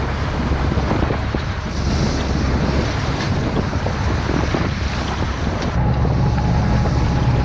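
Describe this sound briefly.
Wind and waves rushing past a sailboat under way, with wind buffeting the microphone.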